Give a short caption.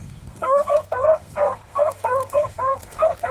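Beagles baying in quick, short, repeated calls while running a rabbit's scent trail.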